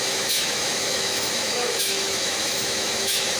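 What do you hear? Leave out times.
Steady hum and hiss while engine oil is pumped from a drum through a hose and dispensing gun into the engine's filler.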